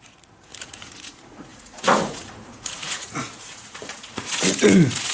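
Paper and plastic firecracker packets rustling as they are handled, with a few short vocal sounds that fall in pitch, about one and a half seconds in and again near the end.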